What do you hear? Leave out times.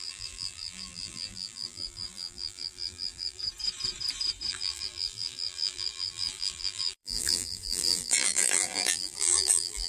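Crickets chirping in a steady, rapid, even pulsing trill.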